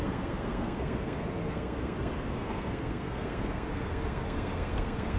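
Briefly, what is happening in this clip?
Street noise during a bike ride: a low rumble of wind on the microphone mixed with traffic.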